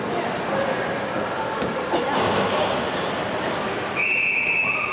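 Arena noise of a youth ice hockey game, with spectators' voices throughout. Near the end a long, shrill, steady high note starts suddenly and holds for over a second.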